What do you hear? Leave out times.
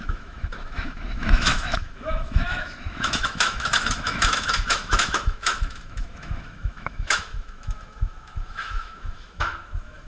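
Airsoft guns firing at close range: scattered single shots.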